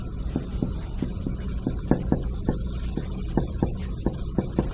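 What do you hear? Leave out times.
Dry-erase marker writing on a whiteboard: a quick run of short taps and strokes over a steady low hum.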